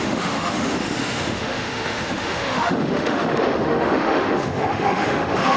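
Small portable fire pump engine running hard at high revs, pushing water out through the attack hoses, with people shouting over it.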